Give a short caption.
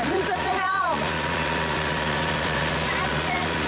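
Sailboat's inboard auxiliary engine running steadily under way as the boat motors, a constant low hum.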